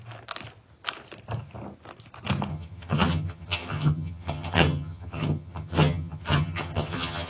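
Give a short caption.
A soap-soaked sponge heavy with white lather squeezed and kneaded by hand.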